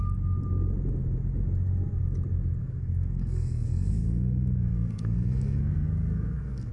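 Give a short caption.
Motorcycle engine running steadily at low town speed, heard from the rider's helmet.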